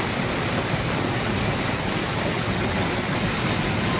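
Heavy rain falling, a steady even hiss with a few faint drop ticks.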